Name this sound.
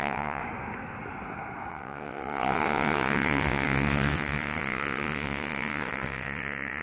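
vehicle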